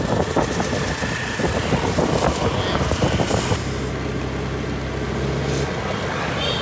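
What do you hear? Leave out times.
Plastic sheeting crinkling as a bundle of kites is handled.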